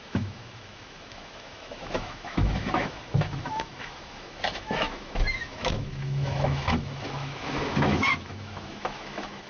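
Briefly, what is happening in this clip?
Handling and movement noise inside a bulldozer cab: scattered knocks, rustles and short creaks as someone moves about with the camera.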